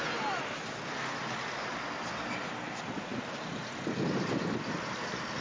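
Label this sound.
road traffic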